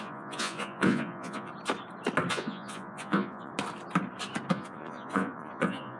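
Basketball bouncing on hard ground: about ten sharp thuds at uneven intervals.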